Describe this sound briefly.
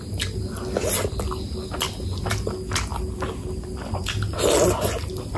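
A person chewing food close to the microphone.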